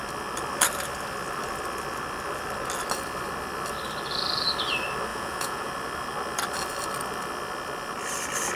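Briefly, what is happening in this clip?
Roundhouse Dylan live steam model locomotive running light on garden railway track, with a steady hiss and scattered sharp clicks.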